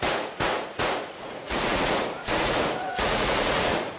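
Rifles fired into the air, first in quick single shots a few times a second, then, from about one and a half seconds in, in long unbroken bursts of automatic fire.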